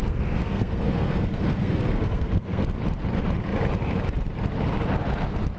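Honda Gold Wing motorcycle running steadily at cruising speed, heard from the rider's seat, with wind rushing over the microphone.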